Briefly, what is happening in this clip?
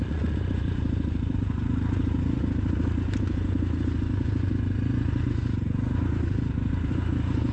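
X-Pro Titan 250cc dirt bike's single-cylinder four-stroke engine running steadily while being ridden along a dirt trail, with a few sharp clicks and rattles over the rough ground.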